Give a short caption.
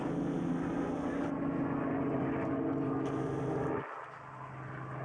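Small light helicopter flying past overhead.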